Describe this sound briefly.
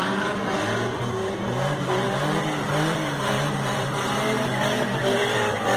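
A race car's engine revving up and down again and again as it slides in circles on loose dirt, over the steady hiss of its tyres skidding.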